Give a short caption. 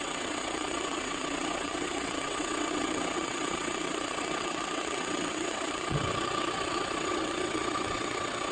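Car alternator converted to a 36-volt brushless (BLDC) motor, running steadily on its controller.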